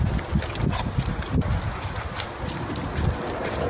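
A Labrador's paws landing as it jumps down off a wooden bench onto concrete: a few soft thumps in the first two seconds, with light claw clicks.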